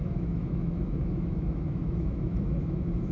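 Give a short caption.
Airliner cabin noise while taxiing: the Airbus A320-232's IAE V2500 turbofans running at taxi power, heard through the fuselage as a steady low drone.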